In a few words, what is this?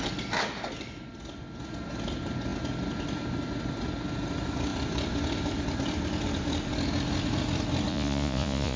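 tractor engine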